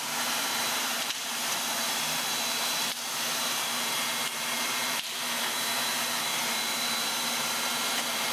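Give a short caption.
Two-stage recycling machine running.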